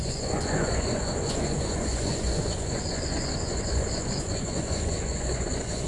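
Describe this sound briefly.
Night insects trilling: one steady high-pitched trill continues throughout.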